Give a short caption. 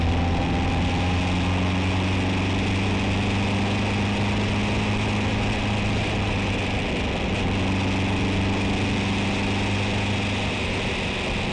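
Honda CB750 chopper's air-cooled inline-four engine running under way.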